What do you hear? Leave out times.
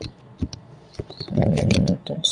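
Typing on a computer keyboard.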